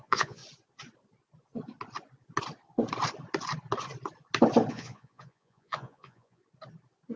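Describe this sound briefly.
Irregular clusters of light clicks and knocks, several quick strokes at a time, separated by short pauses.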